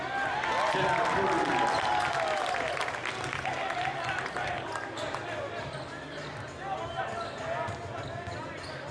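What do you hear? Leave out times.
Basketball game in a gym: a ball bouncing on the hardwood court amid shouting from players and spectators.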